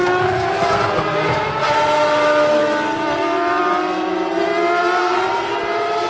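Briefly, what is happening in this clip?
Ferrari Formula 1 car engines running at high revs.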